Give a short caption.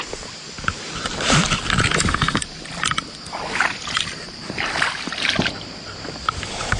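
Irregular knocks, taps and clatter of gear being handled on a plastic fishing kayak.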